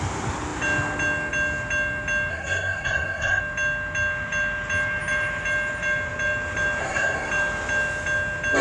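A railroad crossing bell ringing, about two dings a second. Near the end the lead locomotive's air horn starts, a loud chord of several tones that drowns out the bell.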